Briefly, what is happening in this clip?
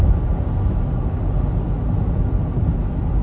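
Steady road noise heard from inside a car cruising at highway speed: a low, even rumble of tyres and engine.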